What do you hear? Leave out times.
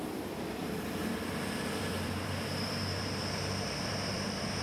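A train running through a station.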